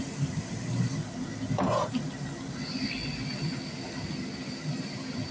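Chebakia pastries deep-frying in a pan of hot oil: a steady bubbling sizzle. A single sharp knock comes about one and a half seconds in.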